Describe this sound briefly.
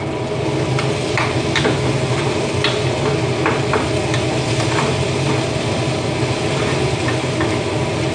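A spoon stirring a sugary mixture cooking in a stainless-steel pot on the stove, with steady sizzling, occasional clicks of the spoon against the pot, and a steady hum underneath.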